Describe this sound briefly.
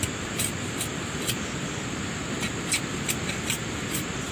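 Knife blade cutting and shaving a thin bamboo strip.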